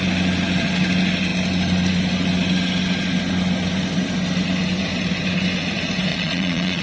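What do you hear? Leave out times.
Rice combine harvester's diesel engine running steadily while it cuts the standing crop, a constant deep hum.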